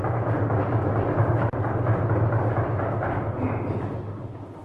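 Audience applause at the close of a lecture: a dense patter of many hands that starts at once and dies away over the last second or two.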